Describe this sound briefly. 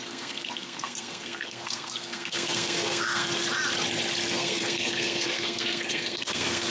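Pool water gurgling and splashing around a suction-side automatic pool cleaner and its hose as they are set in the pool, over a steady hum.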